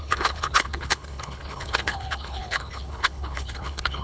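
Hard plastic toy parts clicking and tapping as a small screw is driven with a screwdriver into a toy auto rickshaw's plastic body: irregular sharp clicks, the loudest about half a second in.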